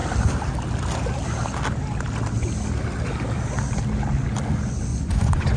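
Small waves lapping on a rocky lakeshore, with wind on the microphone, over the steady drone of a distant motorboat engine.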